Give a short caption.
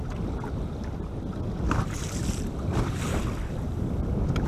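Wind buffeting the microphone, with choppy waves slapping against the boat's hull.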